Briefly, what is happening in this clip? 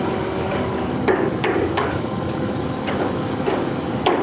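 Hammer blows on steel, as pins are driven at a Hitachi EX200 excavator bucket during a bucket change: sharp metallic clanks that ring, coming in irregular clusters. The excavator's diesel engine runs steadily beneath.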